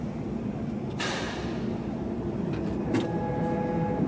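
CNC router's Z-axis stepper drive starting with a click about three seconds in and whining with a steady tone as the spindle lowers the bit toward a brass touch-off plate to set the tool height. Before it, a short loud hiss about a second in, over a steady low machine hum.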